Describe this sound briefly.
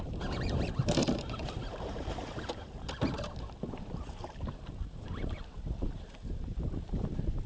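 Low, uneven rumbling of wind on the camera microphone aboard a small boat on open, choppy water.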